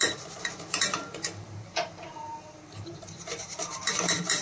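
Stainless steel mesh strainer scraping and clinking against a steel pot, with fried almonds shifting in the mesh: a run of short scrapes and clicks.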